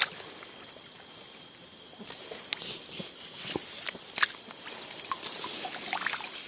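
Night insects trilling steadily and high, with a few faint clicks and rustles of wet grass and water as a hand reaches into the paddy to grab a speared fish.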